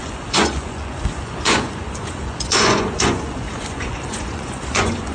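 Footsteps along a walkway, one sharp step roughly every second, the loudest about two and a half seconds in, over a low steady rumble.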